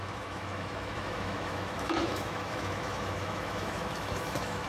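Thick chilli-garlic chutney sizzling steadily in a pan as it cooks down to thicken, with a single sharp knock about two seconds in.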